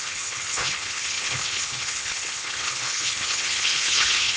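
Diced potato, sweet potato and turkey sausage hash sizzling steadily as it fries in a shallow metal pan, stirred with a utensil, with a couple of faint scrapes of the utensil against the pan.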